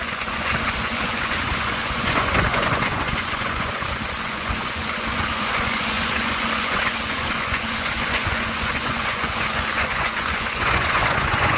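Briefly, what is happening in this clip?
Yamaha VX1100 jetski's four-stroke engine running steadily at towing speed, with a constant hum under the rush and hiss of the jet wake and spray.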